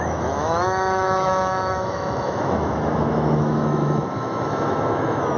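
Small brushless electric motor (BlueWonder 1300Kv) spinning a GWS 8060 propeller: a rising whine as the throttle is opened for the hand launch, then held steady. After a break comes another steady whine that drops in pitch near the end. A steady hiss sits underneath.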